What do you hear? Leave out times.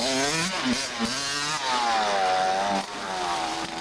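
Dirt bike engines revving up and down, the pitch rising and falling again and again as the throttle is worked.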